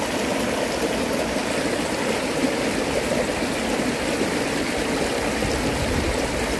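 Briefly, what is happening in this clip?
Shallow creek rapids rushing steadily over rocks.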